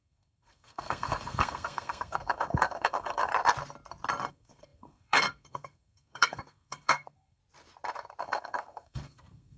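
Bars of soap being handled on a ceramic plate: sharp clicks and clinks as they are set down and knock against the plate and each other, with a long stretch of busy scraping and rubbing about a second in, and a shorter one near the end.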